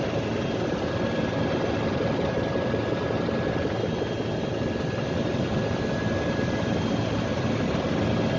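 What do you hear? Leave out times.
Helicopter in flight heard from inside the cockpit: steady engine and rotor noise with a constant high whine running through it.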